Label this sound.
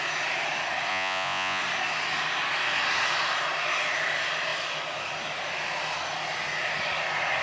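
jet engine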